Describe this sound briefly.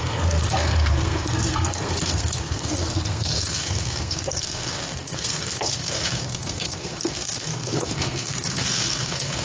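Egg omelette sizzling in a nonstick frying pan while a spatula scrapes and taps the pan as the omelette is rolled. Scattered sharp clicks of utensil on pan.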